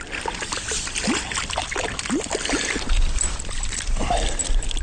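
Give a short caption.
Brown trout splashing at the water's surface as it is reeled in and scooped into a landing net, with scattered clicks and knocks from handling the rod and net.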